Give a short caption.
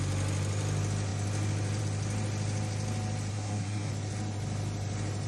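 Heavy farm-machine diesel engine running steadily with a deep, even drone; its pitch shifts slightly a few times.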